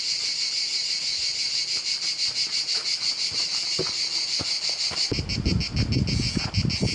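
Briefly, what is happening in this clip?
Steady chorus of insects, a high, rapidly pulsing chirring.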